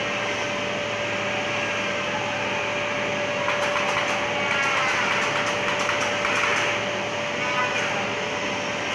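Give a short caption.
Steady hum of running factory machinery on a door-panel laminating line, with one constant mid-pitched tone. A few short wooden knocks come as door frames and veneer skins are laid onto the roller table.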